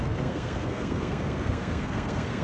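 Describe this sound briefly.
Steady wind rushing over the bike-mounted action camera's microphone as a mountain bike rolls fast down an asphalt road, with the tyres humming on the tarmac underneath.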